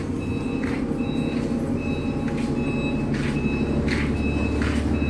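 Forklift reversing alarm beeping steadily, a little more than once a second, over the forklift's running engine.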